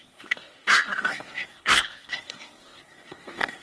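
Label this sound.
dog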